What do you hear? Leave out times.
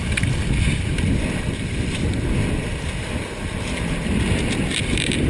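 Wind buffeting the microphone over the rush of water along the hulls of a Hobie 18 catamaran under sail.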